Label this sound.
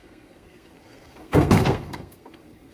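trash bin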